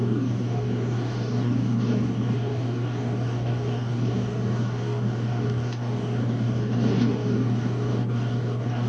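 A steady low electrical or mechanical hum with background hiss, unchanging throughout.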